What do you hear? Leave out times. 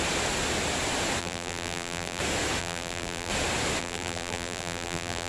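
Steady rain falling, an even hiss with no single drops standing out.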